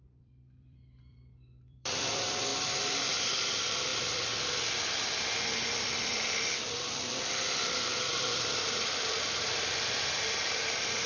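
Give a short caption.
Belt grinder running, its abrasive belt grinding the steel bevel of a knife blank held in a bevel grinding jig.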